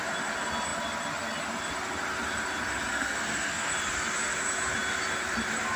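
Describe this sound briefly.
Ship's engine-room machinery running: a steady, even mechanical noise with a few thin high-pitched whines held over it.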